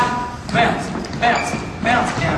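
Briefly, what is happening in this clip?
A voice calling out in a large, echoing hall over repeated thuds of dancers' feet on a wooden dance floor.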